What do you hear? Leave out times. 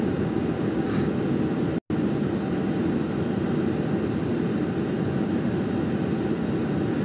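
Steady cabin noise of a jet airliner in flight: the underwing turbofan engine's drone and the rush of air.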